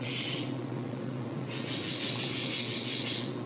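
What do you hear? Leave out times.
Sips of an iced drink from a glass: two short hissy slurps.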